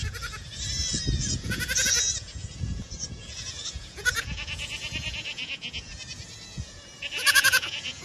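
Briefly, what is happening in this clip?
Goat kids bleating over and over, many short high wavering calls from several kids overlapping.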